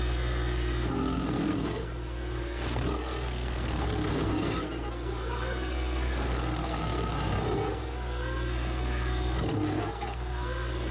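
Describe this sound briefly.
Diesel engine of a CAT 304 mini excavator running steadily under load while its brush-cutter mulching head works, with irregular surges of crunching and cracking as brush and wood are chewed up.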